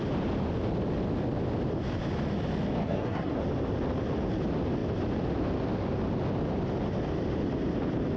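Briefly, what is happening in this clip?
Sea-Doo GTX Pro 130 personal watercraft running steadily at speed, its engine and jet drive mixed with the hiss of spray and heavy wind noise on the microphone.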